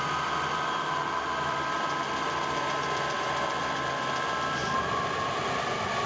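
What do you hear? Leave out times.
Westinghouse J34 turbojet engine starting on a test stand: a loud rushing noise with a whine that climbs steadily in pitch as the engine spools up after light-off.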